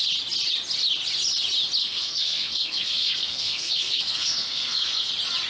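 Small songbirds twittering: a continuous, quick run of high chirps, several a second.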